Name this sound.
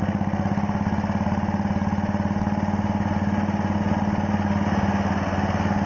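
motorcycle engine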